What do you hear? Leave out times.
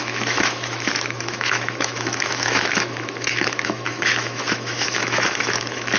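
Newspaper lining a puppy pen crinkling and rustling as six-week-old Maltipoo puppies scramble and play on it.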